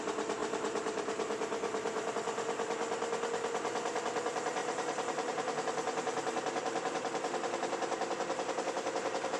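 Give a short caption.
Tissue-paper converting machine running on a variable-frequency drive, its motor being sped up.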